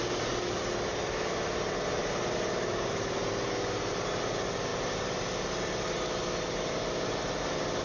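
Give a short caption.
Loud, steady machinery noise.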